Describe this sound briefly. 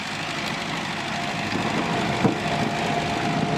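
A Ford farm tractor's engine running steadily as the tractor floats, with water churning around its pontoon drums and growing louder.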